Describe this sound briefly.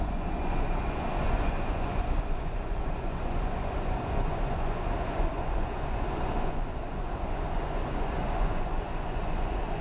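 Washington Metro railcar running between stations.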